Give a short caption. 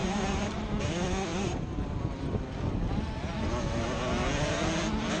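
Dirt bike engine revving hard under race throttle, heard from the bike itself, its pitch wavering up and down as the rider works the throttle.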